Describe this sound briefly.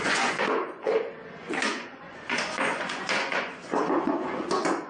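Irregular clicks, knocks and clatter of hands handling the parts of a JK 721 vinyl cutting plotter; there is no steady motor sound.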